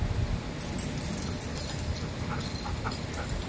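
A dog whimpering faintly in a few short whines during the second half, over a steady low rumble.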